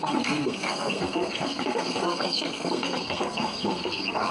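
A mixed group of chickens and young piglets feeding together: a steady chatter of many short clucks, cheeps and grunts.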